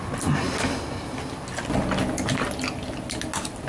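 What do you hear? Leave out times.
Fork digging into apple pie: sharp clicks and crunchy scrapes of the fork against the flaky crust and the pie tin, with chewing.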